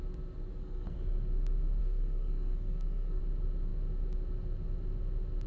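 Steady low background rumble with a constant hum, growing louder about a second in, with a few faint ticks.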